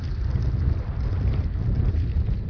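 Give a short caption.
Car driving: a low, uneven rumble of road and wind noise, with scattered light ticks.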